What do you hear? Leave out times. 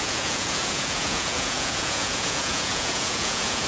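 Large waterfall falling into a pool: a steady, even rush of water.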